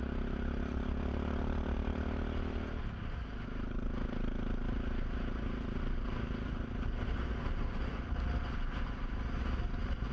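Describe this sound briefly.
Motorcycle engine heard from on board while riding.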